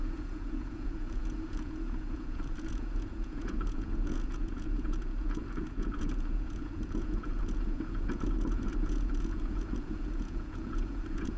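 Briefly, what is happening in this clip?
Subaru Baja driving along a gravel road, heard through a camera mounted on its roof rack: a steady rumble of road and wind noise, with frequent small ticks and rattles throughout.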